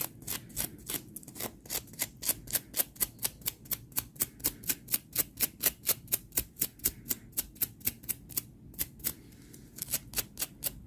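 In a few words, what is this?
brush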